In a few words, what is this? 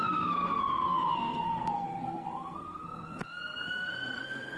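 fire truck siren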